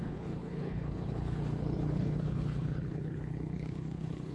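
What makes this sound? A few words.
motor vehicle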